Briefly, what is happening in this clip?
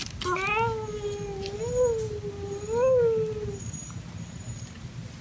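A toddler's wordless vocalizing.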